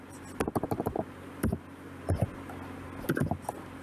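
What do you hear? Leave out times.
Computer keyboard keys clicking in irregular bursts of typing, over a steady low hum.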